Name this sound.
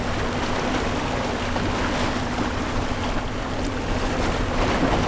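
wind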